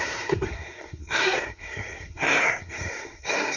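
A man breathing hard and heavily close to the microphone, one loud breath about every second, out of breath from walking uphill.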